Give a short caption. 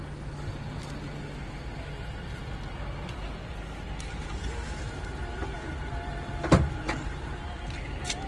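A few sharp knocks and clunks from handling a small car's open doors and interior trim.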